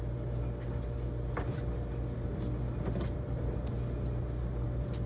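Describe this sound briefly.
Commercial tumble dryers running in a laundry room: a steady low hum, with a few light clicks and knocks over it.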